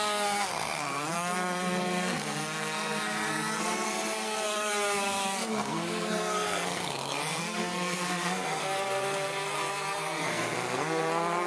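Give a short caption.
Several RC racing boats running flat out on the water, the whine of their motors overlapping and repeatedly rising and falling in pitch as the boats pass by.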